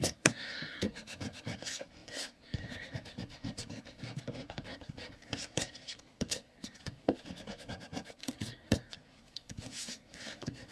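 A small hand tool rubbed and scratched over cardstock in many short, irregular strokes.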